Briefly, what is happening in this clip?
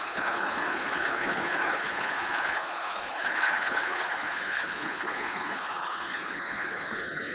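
Metal lathe running with its single-point tool cutting a taper while the compound slide is fed by hand. The machine sound is steady, and a higher cutting noise comes and goes as each pass is made.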